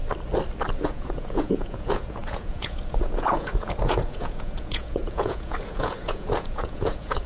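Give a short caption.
Close-miked chewing and biting of spicy braised ox trotter: chewy, gelatinous beef-foot meat and skin gnawed off the bone.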